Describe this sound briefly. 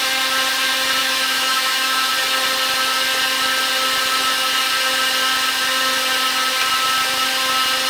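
Steady whirring hum of a small motor, with a constant pitch that does not change.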